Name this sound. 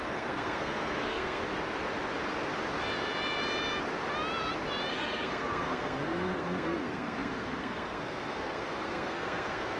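ocean waves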